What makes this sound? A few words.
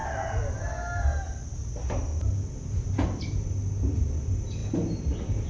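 rooster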